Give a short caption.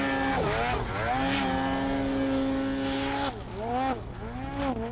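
Turbocharged two-stroke mountain snowmobile engine revving hard several times.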